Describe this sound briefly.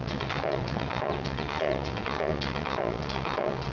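Leach-style treadle potter's wheel kept spinning by steady foot pumping.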